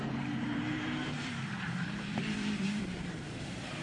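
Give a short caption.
MG ZR rally car's Honda B16 1.6-litre VTEC four-cylinder revving hard at full throttle, its pitch climbing and dropping with gear changes and lifts.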